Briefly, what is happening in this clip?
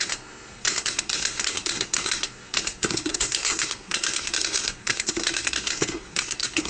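Underwood long-bed manual typewriter being typed on rapidly: a dense run of keystroke clacks, freshly cleaned and oiled and working smoothly.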